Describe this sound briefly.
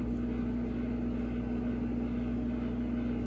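A steady machine hum with one strong low tone and a rumble beneath it, unchanging throughout.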